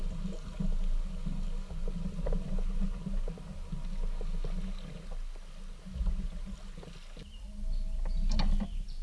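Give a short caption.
Water rushing and splashing around a Jackson Kayak Coosa HD as it is pulled and paddled through a shallow creek riffle.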